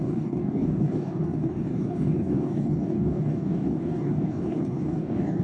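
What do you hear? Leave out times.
Steady cabin noise of a Boeing 737-800 in flight: a low, even rush of airflow and engine noise heard from inside the passenger cabin.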